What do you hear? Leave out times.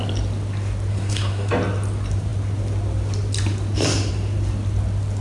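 Close-up eating sounds of kadi and rice eaten by hand: wet chewing and mouth smacks, and fingers squishing rice into kadi on a steel plate. Scattered sharp clicks, over a steady low hum.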